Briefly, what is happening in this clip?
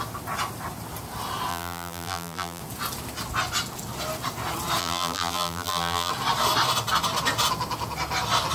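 A flock of Egyptian geese calling.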